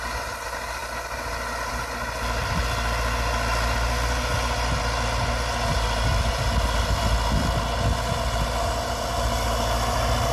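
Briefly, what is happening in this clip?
Tractor engine running steadily.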